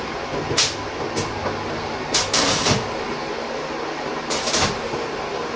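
Arc welder laying the first tack weld on thin steel sheet: several short bursts of arc hiss, the longest about half a second near the middle, over a steady hum.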